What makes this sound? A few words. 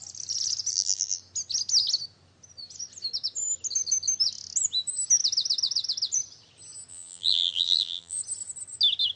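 songbird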